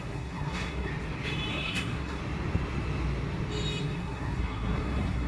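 Steady low rumble of vehicle traffic, with a couple of brief high chirps about one and a half and three and a half seconds in.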